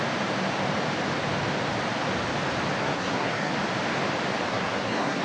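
Steady rain falling, an even hiss that does not change.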